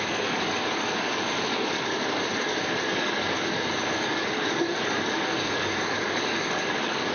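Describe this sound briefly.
Woodworking machinery in a plank workshop running steadily: a loud, even mechanical noise that does not change.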